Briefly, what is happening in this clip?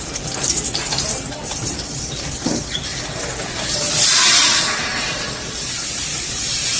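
Hot oil hissing in a cast-iron skillet.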